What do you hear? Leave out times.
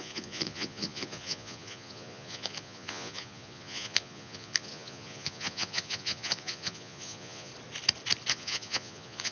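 Small hand knife cutting into a wooden bird carving: faint scratchy slicing and clicking as thin shavings come off, in quick runs of short cuts.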